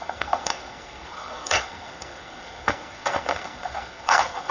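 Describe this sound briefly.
Scattered sharp clicks and light scrapes of a thin blade working into the seams of a cardboard box to cut through its seal stickers.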